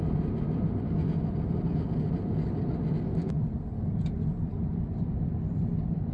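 Airliner cabin noise: a loud, steady low rumble of jet engines and rushing air heard from inside the passenger cabin.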